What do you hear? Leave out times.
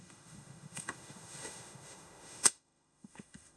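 Dry sticks being snapped by hand: four sharp cracks, with the rustle and clatter of twigs being gathered into a pile between them.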